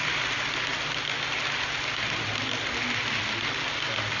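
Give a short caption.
Model passenger train rolling past on model railway track: a steady rolling rush of the coaches' wheels on the rails, with many small irregular clicks as they run over the rail joints, and a faint low hum underneath.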